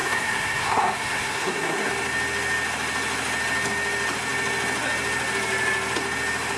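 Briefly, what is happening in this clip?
Automated side-loader garbage truck's engine and hydraulics running with a steady whine.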